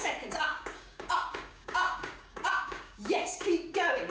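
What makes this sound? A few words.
footsteps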